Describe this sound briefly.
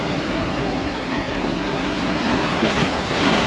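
Swollen creek rushing over a flooded ford after heavy rain: a steady rush of water that grows gradually louder.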